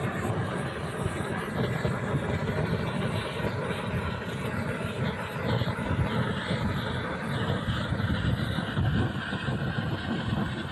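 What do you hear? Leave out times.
Gas roofing torch burning steadily as its flame heats and melts the overlap seam of a torch-on bitumen waterproofing membrane.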